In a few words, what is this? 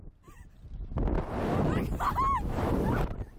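wind noise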